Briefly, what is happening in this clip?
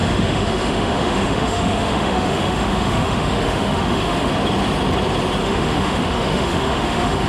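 John Deere combine running with its header and cross auger turning: a loud, steady machine noise close by that does not change.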